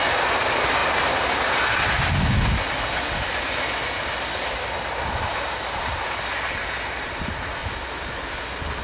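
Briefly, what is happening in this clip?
A freight train moving away, its rail noise fading steadily, with a few low thuds.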